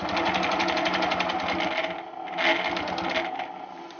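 Innova longarm quilting machine stitching: a rapid, even needle rhythm as it sews a straight line along a ruler, fading in the second half as the stitching winds down.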